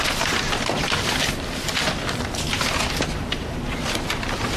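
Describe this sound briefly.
Loose sheets of paper rustling and crinkling as they are gathered up from the floor.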